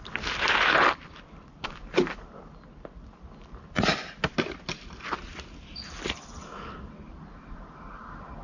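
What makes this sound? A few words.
air rifle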